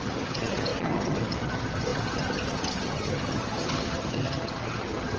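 Tom yum broth simmering in a metal wok, a steady bubbling hiss. A metal ladle knocks and scrapes against the wok a few times as it stirs, sharpest about half a second in and again near the end.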